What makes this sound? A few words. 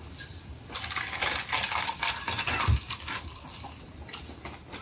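soda pouring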